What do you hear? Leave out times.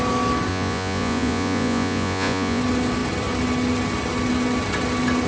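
Horizontal hydraulic baler running: a steady mechanical hum from its hydraulic power unit.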